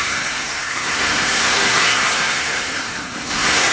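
2006 Buick Rendezvous V6 engine, running with its fuel shut off on gasoline vapor from a homemade vaporizer, revving up as the accelerator is held down. The revs sag about three seconds in, then rise again.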